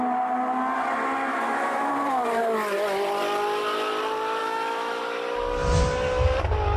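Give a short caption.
Ferrari 458 Challenge Evo race car's V8 at high revs.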